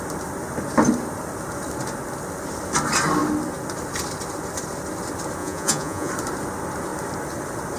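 Kindling fire crackling in a small steel wood stove, with a sharp metal knock a little over half a second in and the round steel firebox door clanking and scraping into place around two and a half seconds in.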